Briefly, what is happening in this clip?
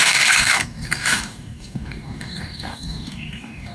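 German Shepherd chewing a piece of raw chicken.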